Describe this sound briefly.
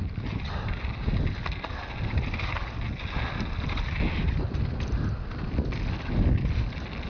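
Downhill mountain bike descending a dirt and gravel trail at speed: tyres rolling and crunching over the surface, with scattered clicks and rattles from the bike. Heavy wind buffets the action camera's microphone with a low, surging rumble.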